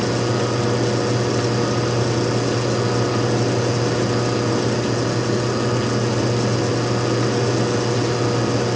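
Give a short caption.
Drill press motor running steadily with a constant hum as a twist drill bores holes into a metal plate.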